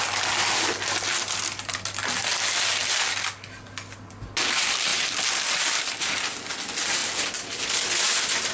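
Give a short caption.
Baking parchment rustling and crinkling as fresh loaves are handled out of cast-iron pots onto a wire cooling rack, in several stretches, with a few single knocks and a quick run of light taps.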